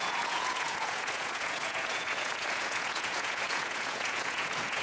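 An audience applauding, a steady crowd of hand claps.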